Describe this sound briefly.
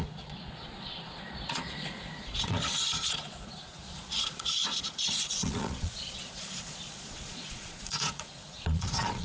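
Handling noise: irregular clicks, knocks and plastic crackles as a mini water pump, its silicone tubing, side-cutting pliers and a clear plastic bottle are worked and moved about on a desk.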